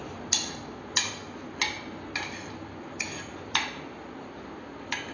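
A metal spoon stirring cut okra in a metal frying pan, clinking against the pan about seven times at irregular intervals of roughly half a second to a second.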